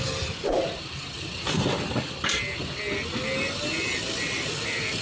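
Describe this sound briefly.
JCB 3DX backhoe loader's diesel engine running under load while its front bucket lifts and tips soil and stones into a tractor trailer.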